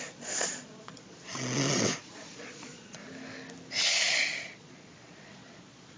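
A person's breathy vocal noises: four short hissing breaths, the third with a low voiced edge to it, the last and loudest about four seconds in.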